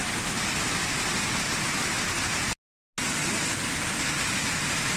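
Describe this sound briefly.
Elephant Falls, a tiered cascade over dark rock, rushing loudly and steadily.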